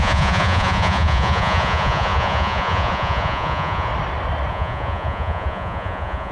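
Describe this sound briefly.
Passenger train passing and rolling away, its rumble and wheel-on-rail hiss fading steadily.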